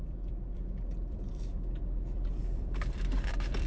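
Close-up chewing of waffle fries, a dense soft crunching over a steady low hum. Near the end come sharper rustles and clicks as a paper food tray and a drink cup are handled.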